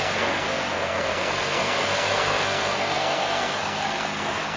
leaf blower outdoors